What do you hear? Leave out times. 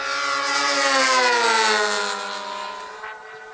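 Two OS 46AX two-stroke glow engines of a twin-engine model racer at high speed in a flypast.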